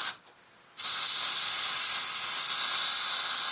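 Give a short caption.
MIG welder laying a series of short welds on steel tubing.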